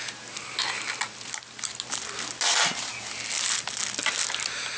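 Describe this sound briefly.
Bubble wrap crinkling and crackling under a laptop as it is handled and pressed down, with scattered sharp clicks and scrapes from work on the plastic screen lid.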